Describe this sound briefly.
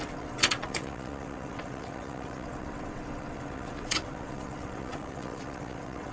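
Fishing boat's engine and line-hauling machinery running steadily while a halibut longline is hauled aboard, a hum whose pitch steps up and down a few times.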